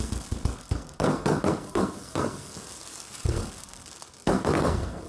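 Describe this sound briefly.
Red Wire Dropbox Hero 150-shot fireworks cake firing a rapid run of shots and bursting shells.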